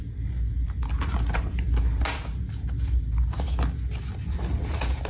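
Paper bills and binder pages being handled, with soft rustles and scattered light taps and clicks, over a steady low hum.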